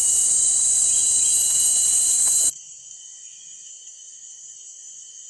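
Steady, high-pitched chorus of forest insects, loud at first. About two and a half seconds in it drops abruptly to a much fainter chorus of the same kind.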